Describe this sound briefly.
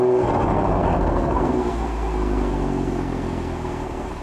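Toyota GR Supra's 3.0-litre B58 turbocharged inline-six revved in quick repeated blips through an Fi Exhaust valvetronic catback with the exhaust valves open. The pitch rises and falls with each blip, over a few takes joined by short cuts.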